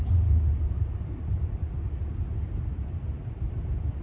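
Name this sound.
car interior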